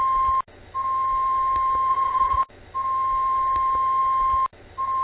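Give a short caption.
Television test-card tone.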